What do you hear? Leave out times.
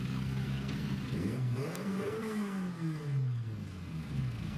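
Several banger racing cars' engines running and revving together, their notes wandering up and down.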